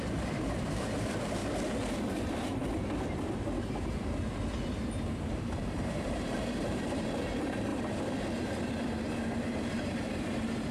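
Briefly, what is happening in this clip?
Freight train's boxcars rolling past at close range: a steady, loud rolling noise of steel wheels on the rails with repeated clicks.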